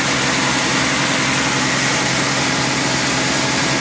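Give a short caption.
Vertical band sawmill ripping a teak log lengthwise: a steady, loud sawing noise with the mill running underneath, its tone shifting abruptly a few times.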